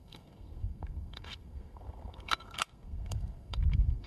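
Walther PPK pistol being worked by hand during a failure to fire: a string of sharp metallic clicks and clacks from its action, the loudest about two and a half seconds in.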